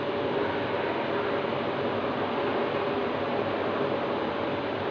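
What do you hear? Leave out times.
Spiral dough mixer running empty at slow speed, its motor and drive giving a steady mechanical hum.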